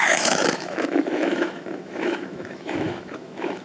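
Crisp fried-chicken crust crackling and crunching as a drumstick is torn apart by hand, loudest as it first breaks, then a run of smaller crackles as the pieces are pulled open.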